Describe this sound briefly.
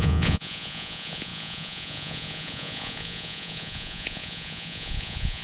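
Ribs sizzling on a charcoal grill.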